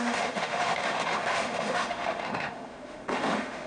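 Parcel packaging rustling and crinkling in quick irregular handfuls as it is pulled open, fading after about two and a half seconds, with one sharp knock near the end.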